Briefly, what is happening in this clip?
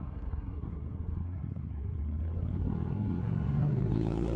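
Street traffic: a steady rumble of cars on the road.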